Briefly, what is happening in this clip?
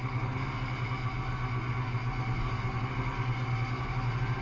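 Snowmobile engine running steadily while riding a snow trail, a continuous engine hum that stays at much the same pitch and level throughout, with only small bumps in loudness.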